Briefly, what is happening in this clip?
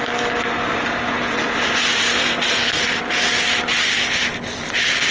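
Hands rubbing a sheet of paper down onto an inked gel printing plate.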